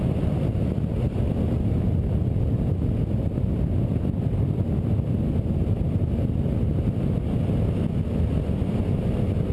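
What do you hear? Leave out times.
Steady wind rush on the microphone over the even drone of a Honda Varadero 1000's carburetted V-twin as the motorcycle cruises at road speed.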